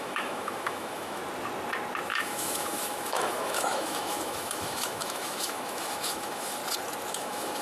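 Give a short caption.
Scattered faint clicks and taps of a metal socket and bolt against the engine's cast housing as a starter mounting bolt is worked into its hole by hand.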